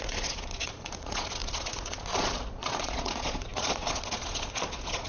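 Clear plastic polybag crinkling and crackling as hands handle it and slide a plastic model kit runner out of it, with a louder crackle about two seconds in.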